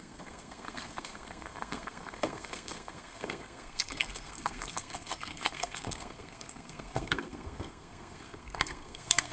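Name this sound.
pouring liquid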